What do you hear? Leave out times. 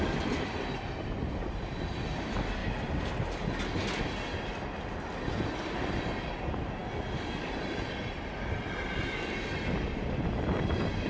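Vermont Railway freight train's tank cars and covered hopper cars rolling past close by: a steady rumble of steel wheels on rail, with occasional clacks and a faint high-pitched squeal from the wheels running through it.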